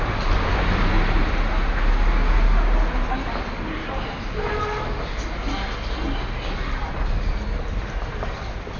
Madang Road, Shanghai - soundwalk
Walking in the noisy street, Then enter the old community inside, Pedestrians, Traffic Sound, Binaural recording, Zoom H6+ Soundman OKM II ( SoundMap20131126- 33)
Shanghai, China, 26 November 2013